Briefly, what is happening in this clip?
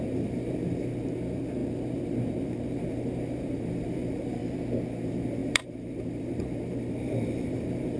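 A steady low hum.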